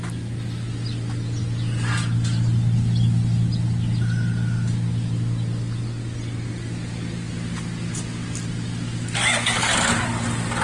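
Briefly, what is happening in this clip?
Small single-cylinder diesel engine running steadily at an even pitch, belt-driving a concrete pan mixer's paddles.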